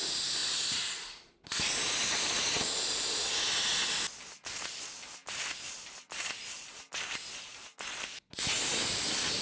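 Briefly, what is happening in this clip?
CNC plasma cutter torch cutting thin sheet steel: a loud, steady hiss from the plasma arc.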